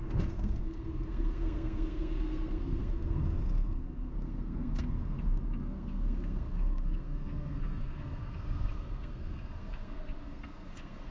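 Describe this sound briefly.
Car driving along a road.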